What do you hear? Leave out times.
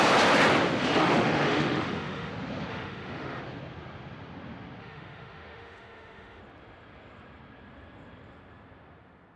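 Airplane passing close by.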